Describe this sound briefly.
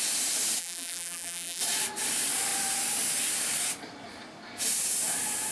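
An airbrush hisses as it sprays paint. The air starts and stops many times in short bursts.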